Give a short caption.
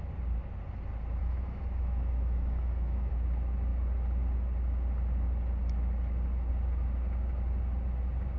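Running sound of a Hino Rainbow HR city bus heard inside the cabin: a low diesel engine drone with road noise. It swells and eases as the bus drives.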